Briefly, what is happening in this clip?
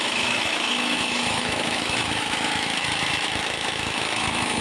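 Corded electric demolition hammer (jackhammer) breaking up a concrete floor slab, its chisel bit hammering rapidly and continuously.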